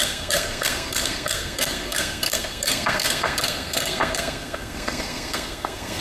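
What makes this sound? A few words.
ratchet wrench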